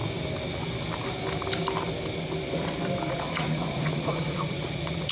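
A person chewing a mouthful of kebab wrap with wet mouth sounds, with a few sharp clicks, the loudest a little before the end.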